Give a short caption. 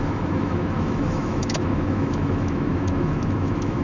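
Car interior driving noise: the engine and tyres make a steady low rumble heard from inside the cabin while the car is under way.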